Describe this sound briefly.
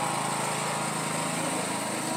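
John Deere riding lawn mower engine running steadily while it tows a rider on a rope. It grows fainter as the mower moves off.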